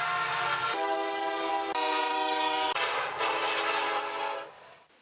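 Diesel locomotive air horn sounding a series of long blasts, the chord shifting about every second, the last blast longest before it fades out.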